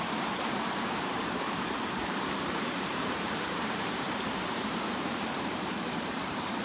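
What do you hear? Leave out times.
Steady running water of a shallow stream flowing over rocks, an even hiss that does not change.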